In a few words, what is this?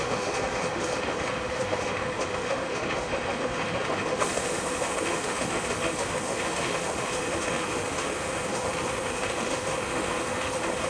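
lathe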